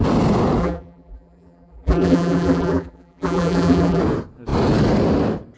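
Hot air balloon's propane burner firing in four blasts of about a second each, a loud, steady rushing noise that switches on and off abruptly.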